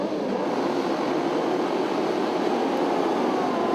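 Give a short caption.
A full grid of superbikes accelerating away from a race start together: many engines at high revs blend into one dense roar, with single bikes' pitch rising through it as they pull away.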